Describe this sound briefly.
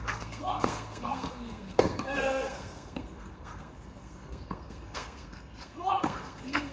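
A tennis rally.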